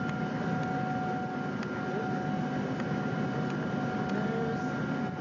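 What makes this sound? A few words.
missile launcher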